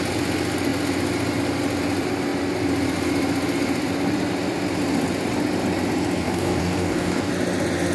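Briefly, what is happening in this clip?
Heavy diesel engines running steadily, a hydraulic excavator working as it loads iron ore and the truck idling.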